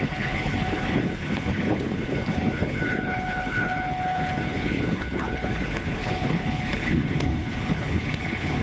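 Wind buffeting the microphone: a steady, gusty rushing rumble. A faint steady high whine comes and goes over it.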